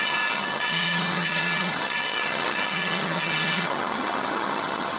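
Smartphone alarm ringing: a high beep repeating about every two-thirds of a second, with a low buzz coming in long pulses underneath. It stops suddenly a little before four seconds in, leaving a steady hiss.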